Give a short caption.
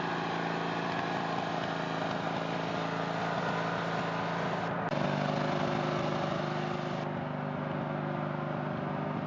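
Craftsman riding lawn mower's engine running steadily under load as the mower crawls over logs on a rough trail.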